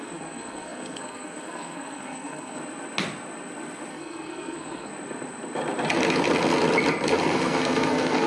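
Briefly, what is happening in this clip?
Vintage 1950s pillar drill running on a VFD.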